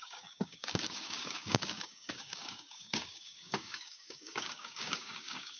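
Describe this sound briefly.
Footsteps and brushing through dry undergrowth: leaf litter and dry fronds crackling and twigs snapping in irregular clicks.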